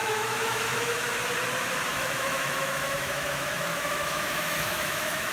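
Sapporo Tōhō Line rubber-tyred subway train pulling out of the station. Its motors give a steady whine that rises in pitch as it picks up speed, over a loud, even rumble.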